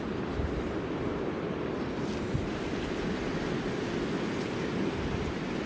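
River water rushing steadily over a stony bed, an even rushing noise with no break.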